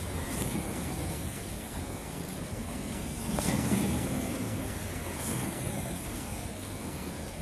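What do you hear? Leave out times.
NSR Porsche 997 GT3 slot cars lapping a multi-lane slot car track.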